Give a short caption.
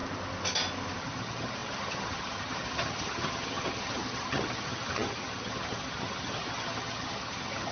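Bean sprouts and shimeji mushrooms sizzling steadily in a frying pan.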